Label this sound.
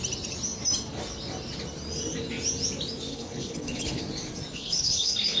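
songbird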